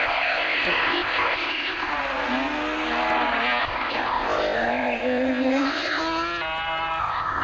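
Racing car engines at high revs, several engine notes overlapping and sliding up and down in pitch as cars accelerate and pass. One note climbs steadily for several seconds, and the sound changes abruptly about six and a half seconds in.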